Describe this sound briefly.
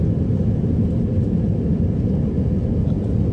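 Jet airliner on the ground, heard inside the cabin: a loud, steady low rumble of the engines and the plane rolling on the runway.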